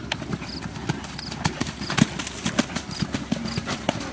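Hoofbeats of several horses cantering on the dirt footing of a show arena, a quick uneven patter of strikes that grows louder about halfway through as horses pass close.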